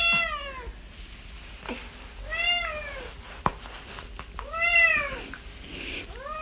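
A Korean shorthair cat meowing four times, about two seconds apart, each meow rising then falling in pitch. A faint click comes between the second and third meows.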